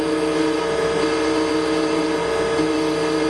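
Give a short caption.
Roland MDX-540 milling machine's spindle running with a steady whine of several fixed tones while a small bit mills the copper of a printed circuit board.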